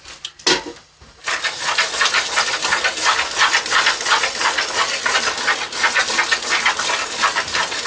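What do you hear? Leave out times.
Cow being milked by hand: milk squirting into a plastic bucket in quick, rhythmic streams.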